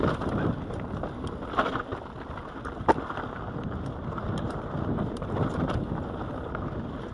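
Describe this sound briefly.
Mountain bike rolling downhill on rocky dirt singletrack: a continuous rushing of tyres over dirt and stones, with sharp knocks and rattles from the bike.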